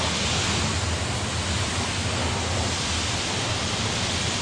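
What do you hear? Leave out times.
Pressure-washer wand blasting water into a car's engine bay.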